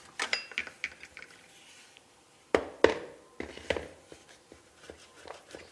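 A plastic mixing bowl and a stainless steel box grater set down and handled, giving several sharp knocks, one with a short metallic ring. Near the end, lighter repeated strokes as a boiled potato is rubbed down the grater.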